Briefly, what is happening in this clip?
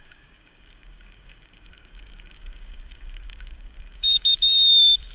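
Bicycle riding on wet asphalt in rain: a steady hiss of tyres and rain on the camera.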